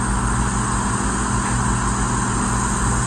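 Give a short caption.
Steady background noise with no speech: a low hum under an even high hiss, unchanging throughout.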